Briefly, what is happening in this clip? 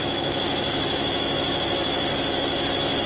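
Mazak Quick Turn 10N CNC lathe running steadily while its boring bar cuts the inside of a part, with a high steady spindle whine.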